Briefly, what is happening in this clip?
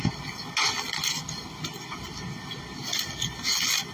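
Handling noise of a phone scraping and knocking against frosty plastic ice cream tubs and packaging in a freezer case: scattered clicks and crackles.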